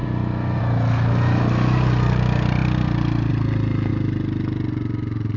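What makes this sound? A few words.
ATV engine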